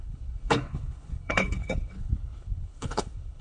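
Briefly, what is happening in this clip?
Irregular light clicks, clinks and knocks of metal parts being handled.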